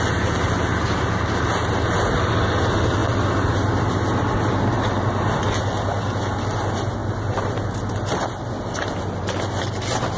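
A vehicle engine idling steadily with a low hum, under a rustling noise and a few knocks from the phone moving about in a shirt pocket.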